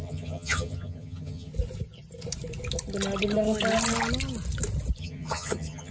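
Shallow rice-paddy water splashing and trickling as hands feel through it, over a steady low rumble, with a short drawn-out voice sound about halfway through.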